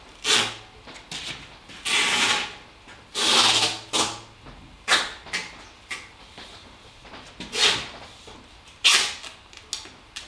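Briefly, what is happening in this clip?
Adhesive tape being pulled off its roll in about ten short, irregular pulls as it is wrapped around the seam between the lid and boiler of a copper pot still, sealing it so no vapour escapes.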